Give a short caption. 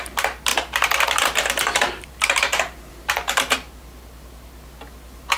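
Typing on a computer keyboard.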